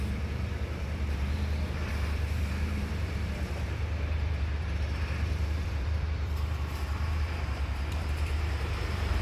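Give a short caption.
Forklift engine running steadily with a low, even drone as the forklift lifts a pallet jack on its forks.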